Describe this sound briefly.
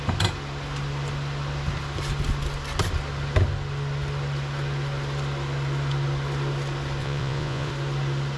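Steady machine hum, like a running fan or motor, continuing unchanged.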